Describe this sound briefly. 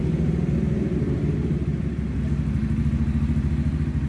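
Single-cylinder Supermono race motorcycle engines, including a Kramer 690, idling steadily while they warm up in a pit garage.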